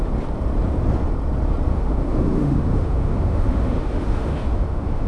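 Steady engine and road noise of a moving vehicle, heaviest at the low end, with no pauses.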